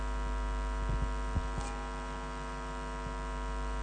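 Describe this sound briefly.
Steady electrical mains hum with many overtones in the microphone and sound system, broken by a few faint short clicks.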